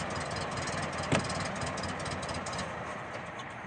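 The 1919 Templar roadster's engine being turned over without catching: a steady rapid mechanical chatter that fades out near the end, with one sharp click about one and a half seconds in. The car has been sitting and is slow to fire.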